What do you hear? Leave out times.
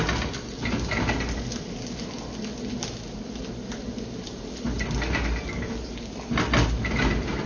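Slotted metal spatula scraping and tapping against a skillet while bacon sizzles quietly in the pan with the burner turned off.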